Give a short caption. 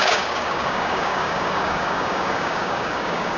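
Light metal jingling, like keys, over steady street and traffic noise.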